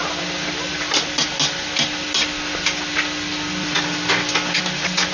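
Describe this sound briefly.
Aluminium linear bearing blocks and shaft supports being set down and handled on a wooden board: scattered sharp clicks and knocks.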